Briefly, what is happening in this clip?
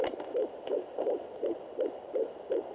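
A pocket fetal doppler's speaker playing a 10-week fetal heartbeat.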